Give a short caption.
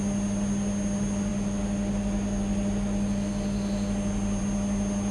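Steady electrical hum with an even background hiss and a thin, high, constant whine above it.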